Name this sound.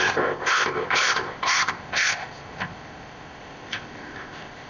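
ratchet wrench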